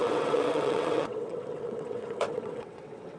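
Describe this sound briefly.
Electric kettle: a few light clicks.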